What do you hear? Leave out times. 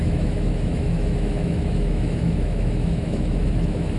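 Steady low rumble of a 1998 Sea Ray 330 Sundancer's engines running at slow speed, with a faint steady hum and an even hiss of water and air over it.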